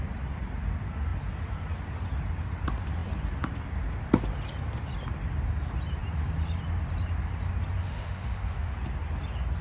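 Steady low rumble with scattered light clicks, one sharp knock about four seconds in, and faint bird chirps.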